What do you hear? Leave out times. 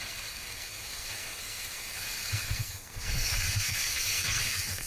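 Wind buffeting a helmet-camera microphone on a fast ski descent, with ski edges scraping and chattering over hard, suncupped summer snow.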